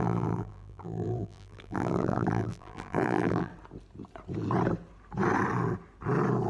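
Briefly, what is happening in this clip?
A Rottweiler and a Bernese mountain dog growling at each other in play as they wrestle and mouth.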